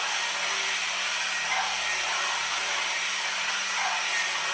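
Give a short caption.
A Haynes HM04R model engine kit running on its small electric motor: a steady mechanical whir and churn from the turning plastic mechanism.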